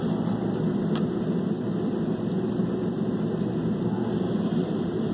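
Steady hum of a running appliance, with a few faint knife taps on a plastic cutting board as garlic cloves are cut.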